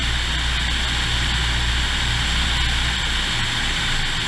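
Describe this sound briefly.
Single-engine Cessna's piston engine and propeller droning steadily in flight, heard from a camera mounted on the outside of the fuselage.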